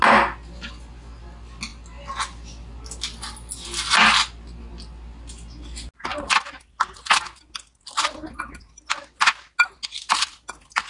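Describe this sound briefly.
Kitchen knife chopping ginger on a wooden cutting board: separate sharp knocks of the blade through the food onto the board, spaced irregularly.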